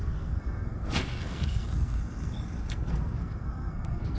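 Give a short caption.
Wind rumbling on the microphone, with a few brief whooshes from a fishing rod being cast.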